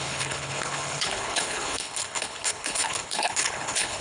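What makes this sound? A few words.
seeds clattering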